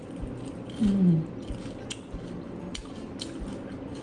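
Light clicks of utensils on a plate while crispy fried sticky-rice pies are being eaten, with a few sharp clicks scattered through. A short, low falling hum about a second in is the loudest sound.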